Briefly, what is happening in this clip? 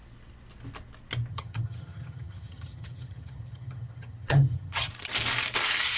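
Trading cards being handled: light ticks as cards are flipped through.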